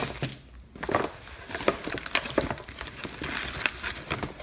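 Crinkling and rustling of MRE plastic-laminate ration pouches being handled and pulled open, with irregular short crackles throughout.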